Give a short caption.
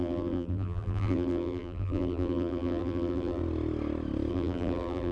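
Honda CRF230F dirt bike's air-cooled single-cylinder four-stroke engine running under load on a trail ride, its pitch rising and falling with the throttle and dropping briefly several times as the throttle is rolled off.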